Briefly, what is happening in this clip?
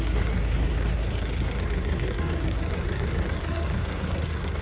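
Garden tractor engines running steadily.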